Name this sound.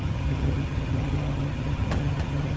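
background hum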